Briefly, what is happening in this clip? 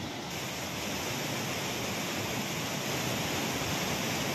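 Musi River floodwater rushing in a white-water torrent.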